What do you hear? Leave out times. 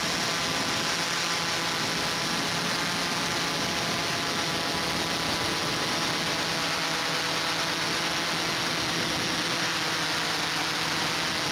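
Multirotor drone's motors and propellers running steadily, heard close up on the drone's own camera microphone: a constant rushing noise with a whine that wavers slightly in pitch.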